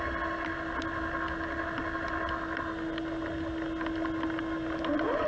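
Traxxas Summit RC truck's electric drive giving a steady whine while it sits, with scattered faint ticks. About five seconds in, the motor turns briefly with a whine that rises and falls in pitch, and the sound grows a little louder.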